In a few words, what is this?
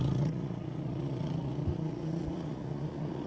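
vehicle engine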